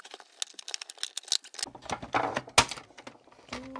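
Plastic case of a small UPS being taken apart. First come light clicking as the single case screw is turned out, then louder clicks and cracks as the snap-fit clips of the plastic housing let go, the loudest a sharp crack about three seconds in.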